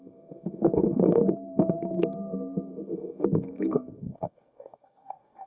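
An iPhone in a Lifeproof case being handled: rubbing and several sharp knocks against the microphone for about four seconds, over faint steady low tones. It turns much quieter about four and a half seconds in.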